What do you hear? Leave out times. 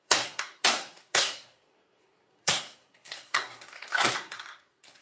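Hammer striking the keys of an Olivetti Lettera 25 portable typewriter again and again: several dozen sharp cracks in irregular runs, some in quick clusters, with short pauses between. Some blows trail a brief rattle, and the blows are knocking keycaps askew.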